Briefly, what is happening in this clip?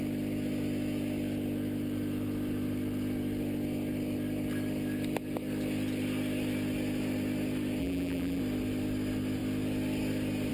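Hytrack HY-920 buggy's 450 cc engine running at steady revs while driving, heard from the cockpit.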